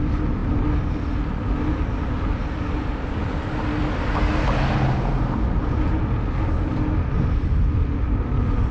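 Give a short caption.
Wind rumbling on the microphone of a camera mounted on a moving road bike.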